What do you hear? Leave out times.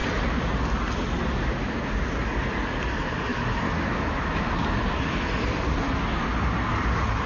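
City street traffic: a steady wash of cars and vans running on a busy road.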